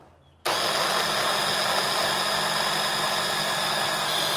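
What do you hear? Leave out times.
A kitchen knife chops bell pepper on a wooden cutting board: sharp, irregular knocks of the blade against the board.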